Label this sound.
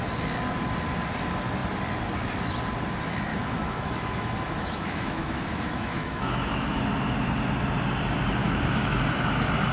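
train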